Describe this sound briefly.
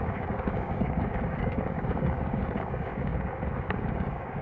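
Steady engine and road rumble inside a jeep's cabin as it drives, with a faint steady hum under it.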